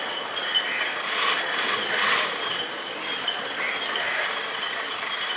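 Outdoor ambience: a steady wash of noise with a faint, constant high-pitched whine, swelling briefly about one and a half seconds in.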